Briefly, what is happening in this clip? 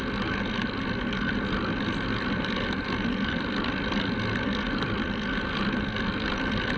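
Steady, loud wind rushing over the microphone of an action camera mounted on a road bike riding at speed.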